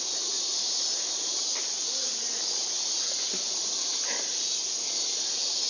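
Steady high-pitched chorus of summer cicadas, an even hiss, with a couple of faint brief sounds in the middle.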